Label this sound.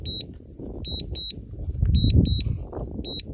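drone controller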